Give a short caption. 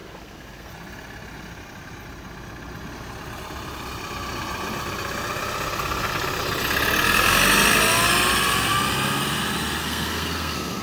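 Kia Bongo truck driving past close by.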